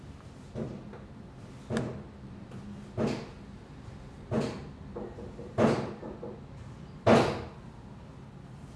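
Slow footsteps climbing a staircase: six separate thuds, about one every second and a half, each louder than the last.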